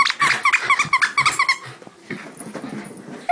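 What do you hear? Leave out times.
American Eskimo dogs roughhousing.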